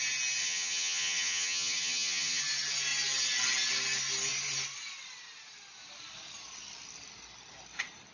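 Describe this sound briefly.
Handheld angle grinder cutting into a metal pipe, running steadily under load.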